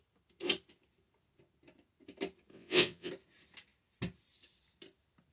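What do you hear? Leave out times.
Steel parts of a Remington 870 Tac-14 pump shotgun clicking and scraping as they are pushed back into the receiver's rails during reassembly.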